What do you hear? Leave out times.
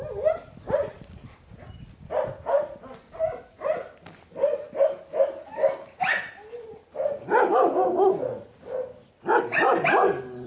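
Dogs barking.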